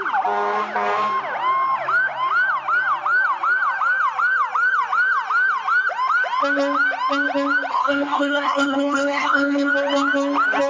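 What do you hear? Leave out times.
Several fire truck sirens sounding together as the apparatus pass.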